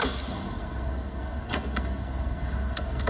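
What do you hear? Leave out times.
Sharp clicks and knocks of LED display cabinet locks and latches being worked by hand as the cabinets are joined, five in all.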